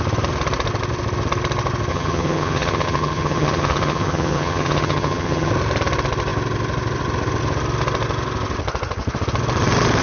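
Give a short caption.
Royal Enfield Continental GT single-cylinder motorcycle engines idling side by side at a standstill in heavy rain.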